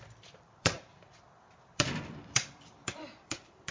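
A basketball thudding on a concrete driveway after a shot: two loud hits, then a run of bounces that come quicker and softer as the ball settles.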